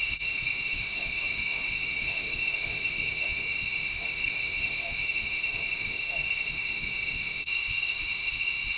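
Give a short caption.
Night chorus of crickets and other insects: steady, high-pitched trilling in several overlapping pitches.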